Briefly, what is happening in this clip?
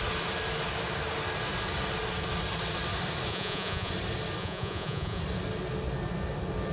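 Airbus A321 turbofan engines at low taxi power: a steady whine with a few held tones over a broad rushing hiss.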